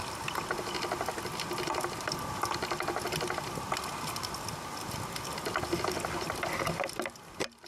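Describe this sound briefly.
Water sound heard through a camera underwater near the surface: a steady hiss full of small clicks and crackles.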